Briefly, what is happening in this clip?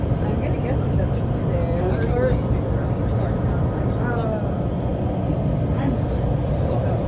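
A boat's engine rumbling steadily, heard on board, with people talking in the background.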